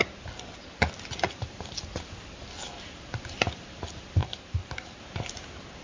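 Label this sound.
mixing bowl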